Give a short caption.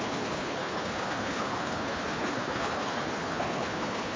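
The Housatonic River running fast over rapids: a steady, unbroken rush of white water.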